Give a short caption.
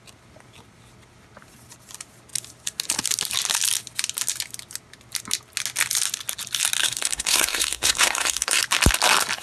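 Foil wrapper of a 2021 Topps Gallery baseball card pack being torn open and crinkled by hand.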